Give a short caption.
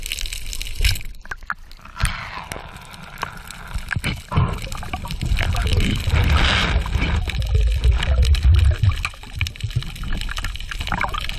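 Underwater sound of water moving and gurgling around a diver's camera, swelling and easing in low rumbles, with a couple of sharp knocks past the midpoint.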